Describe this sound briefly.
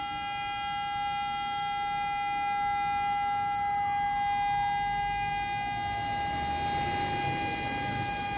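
Civil-defence air-raid sirens across the city sounding a long, steady wail at several pitches at once, the yearly 18 September memorial alarm.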